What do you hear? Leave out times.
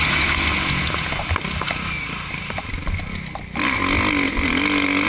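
Kawasaki KX450F four-stroke single-cylinder motocross engine revving hard, its pitch rising and falling again and again as the throttle is opened and closed.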